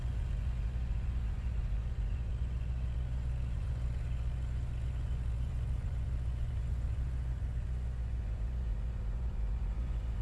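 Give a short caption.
Kubota L2501 compact tractor's diesel engine running steadily, powering a rear-mounted 68-inch MK Martin Meteor snowblower as it throws snow.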